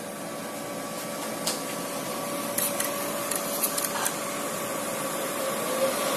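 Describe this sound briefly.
Cooling fans of an ASIC cryptocurrency miner running with a steady whir that grows gradually louder.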